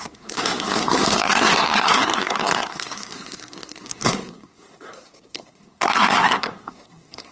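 Dry monkey biscuits poured from a rustling bag into a container: a crinkling, rattling rush for about two seconds, a single sharp knock a little later, then a second short rush.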